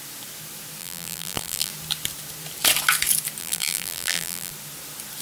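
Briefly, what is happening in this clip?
Pressed blue eyeshadow being scraped and dug out of its compact pan with a thin tool, scratchy scraping and crumbly crunching as the powder breaks up, in spells that grow sparser into scattered clicks and taps. A faint steady low hum runs underneath.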